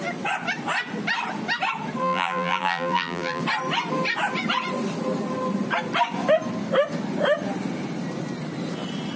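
Dogs barking and yipping in a rapid run of short, high calls that stops about seven and a half seconds in, leaving steady background noise.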